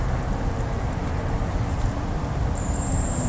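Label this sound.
insect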